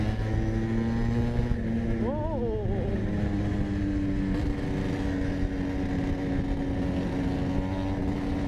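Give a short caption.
Two-stroke Vespa scooter engine under way, its pitch climbing as it accelerates and dropping sharply at a gear change. There is a quick throttle blip.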